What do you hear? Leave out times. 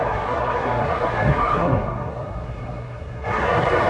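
Freight train's diesel locomotives (KCS 4039 leading CN 3904) approaching and passing, the lead unit's air horn sounding a string of long and short blasts for a grade crossing.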